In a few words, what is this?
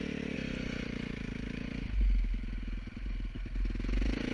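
dirt bike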